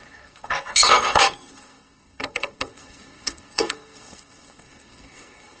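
Metal tools clinking against the bolts of a motorcycle's rear brake caliper as its retaining bolts are undone with a socket on an extension bar: a quick run of clinks about a second in ending in a sharp knock, then a few lighter scattered clicks.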